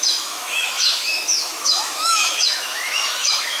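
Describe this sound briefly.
A dense chorus of forest birds, many overlapping chirps and whistles.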